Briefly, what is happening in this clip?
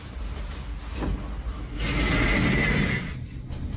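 Glass elevator car travelling between floors.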